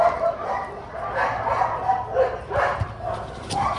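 Dogs barking in a scatter of short, fairly faint barks.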